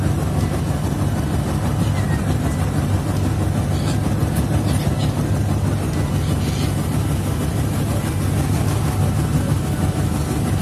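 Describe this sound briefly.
Steady low drone of a boat's engine, heard from on board, running evenly without change.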